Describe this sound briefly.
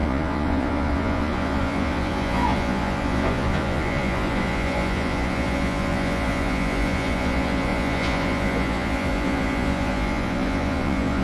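Komatsu hydraulic excavator's diesel engine running steadily under working load.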